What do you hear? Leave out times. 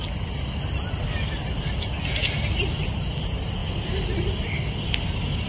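Night insect chorus.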